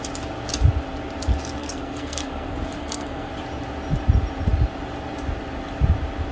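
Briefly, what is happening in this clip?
Light, irregular clicks and taps from fingers peeling and pressing stick-on emblem letters onto a car hood, with a few soft low thumps. A steady hum runs underneath.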